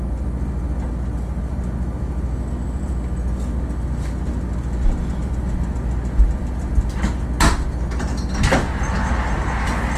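Kitchen work sounds: a few sharp knocks and clatters, the loudest about seven and a half seconds in, over a steady low hum, with a soft hiss starting about eight and a half seconds in.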